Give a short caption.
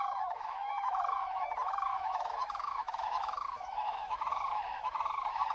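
A flock of common cranes calling: many overlapping calls repeated without pause in a dense chorus.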